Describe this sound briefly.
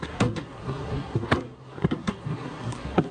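Firefighters in turnout gear climbing out of a fire engine's cab and running on paving stones: a quick, irregular string of knocks and thumps from boots, doors and equipment, over a low steady hum.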